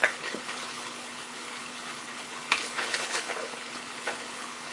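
Shredded cabbage tipped from a plastic bowl into a frying pan: faint rustling and a few light taps, over a low steady hum.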